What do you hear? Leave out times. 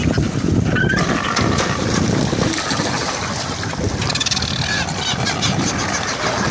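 Wind on the microphone and sea water washing around a small boat, with seabirds splashing as they jostle alongside.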